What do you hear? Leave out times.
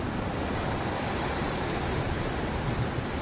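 Sea surf washing and breaking over dark rocks at the foot of a cliff, a steady rush of water with a low rumble, and wind buffeting the microphone.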